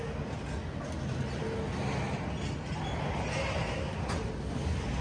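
Flatcars loaded with long ribbon rail rolling past close by: a steady noise of steel wheels on the track, with a single sharp knock about four seconds in.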